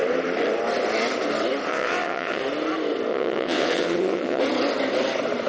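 Several enduro dirt bike engines revving hard under load on a muddy climb, their pitch rising and falling again and again as the riders work the throttle.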